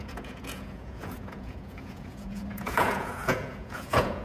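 Hard plastic knocks, taps and rubbing as an OEM Lexus IS F radiator is worked by hand into place against the thermostat housing, hoses and clamps. One sharp knock about three seconds in and two smaller ones after it.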